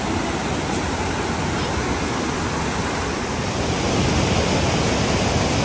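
Fast mountain river rushing over boulders: a steady, loud white-water rush that grows a little louder about three and a half seconds in.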